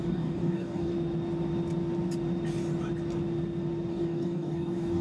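Cabin noise of an Airbus A320-200 taxiing, heard from a window seat over the wing: the engines at taxi power and the cabin air give a steady hum with a held tone and a lower throb.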